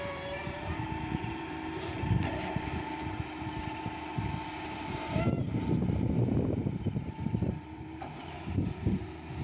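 Tata Hitachi Zaxis 210 hydraulic excavator working: the diesel engine and hydraulics run with a steady whine over a low, uneven rumble. It gets louder for a couple of seconds about five and a half seconds in.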